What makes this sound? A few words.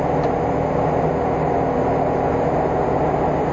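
motor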